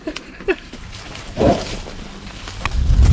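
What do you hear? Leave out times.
Footsteps rustling through dry leaf litter and twigs, with scattered small clicks.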